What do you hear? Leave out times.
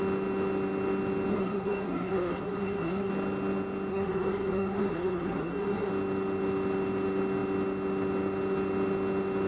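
Motor and propeller of an FPV model aircraft, heard from its onboard camera: a steady hum at one unchanging pitch under a layer of rushing air.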